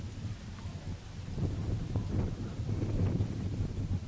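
Wind buffeting the camera's microphone: a loud, continuous low rumble that swells and dips.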